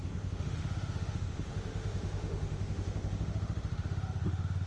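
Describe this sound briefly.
A motorcycle engine running steadily at low speed as the bike is ridden, a rapid pulsing low rumble.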